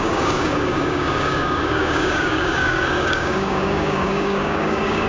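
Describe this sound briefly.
Dirt late model race car V8 engines running hard on a dirt oval, their pitch repeatedly climbing and dropping as the cars throttle up and back off.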